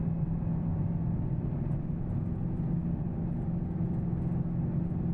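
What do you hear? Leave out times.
Weichai WP6NG210E50 natural-gas six-cylinder engine of a Higer KLQ6935GC5 city bus, running steadily.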